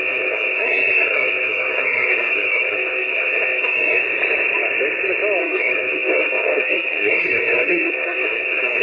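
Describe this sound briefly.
An HF ham radio transceiver's speaker giving out single-sideband reception: a steady, thin hiss of static, with a weak station's voice faintly heard under it.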